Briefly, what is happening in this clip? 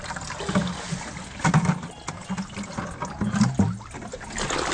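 Shallow seawater sloshing and dripping around a rock lifted out by hand, with a few small knocks.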